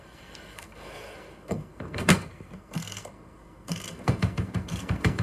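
Plastic spin-dryer lid of a Twin Spin XPB36-388S twin-tub washing machine knocking shut, the loudest knock a little over one and a half seconds in. Then the dryer's mechanical timer dial is turned, giving a fast, even run of ratcheting clicks in the last second and a half.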